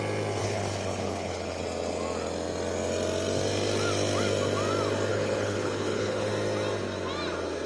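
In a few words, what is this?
leaf blower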